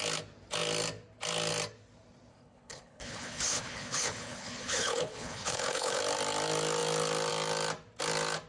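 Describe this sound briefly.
Cordless impact driver on a socket extension tightening a turbo's V-band clamp, in several short bursts of hammering.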